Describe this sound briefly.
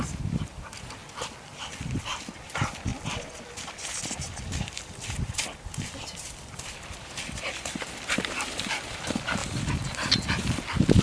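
Sounds from a five-month-old American Akita puppy walking on a leash, among irregular low thuds of footsteps on a wet dirt road.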